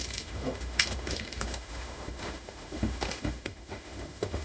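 Rustling and scraping of a woven cloth saddle sack being handled on a donkey's back, with irregular clicks and knocks throughout.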